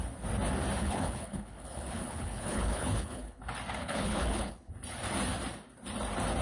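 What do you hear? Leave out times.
Large plastic packing bags and brown wrapping paper rustling and crinkling in uneven bursts as a framed painting is pulled out of them.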